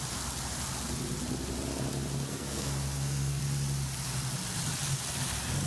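A 2014 Mustang's 3.7 L V6, fitted with long-tube headers, an off-road H-pipe, a muffler delete and a 'ghost cam' tune, running at low speed and getting louder as the car rolls up close. Hiss of rain and tyres on the wet road underneath.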